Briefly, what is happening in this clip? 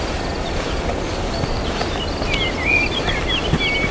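Songbirds chirping and twittering in scattered short phrases.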